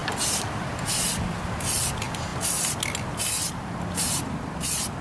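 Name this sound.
spray can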